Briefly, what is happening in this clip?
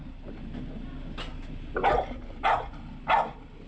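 A dog barking.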